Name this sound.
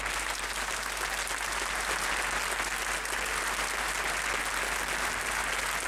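audience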